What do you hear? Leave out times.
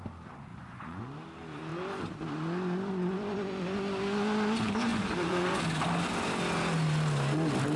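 Rally cars on a loose dirt stage, one after another: engines revving hard, pitch rising and dropping back at each gear change, over the hiss of tyres on loose dirt.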